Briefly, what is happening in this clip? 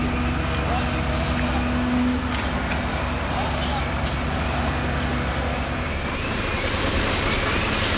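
Fire trucks' engines running at a fire scene: a steady low engine rumble.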